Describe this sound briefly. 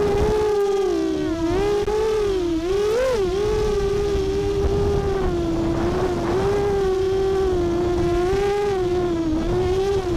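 FPV racing quadcopter's motors and propellers whining close to the onboard camera, the pitch wavering up and down with the throttle.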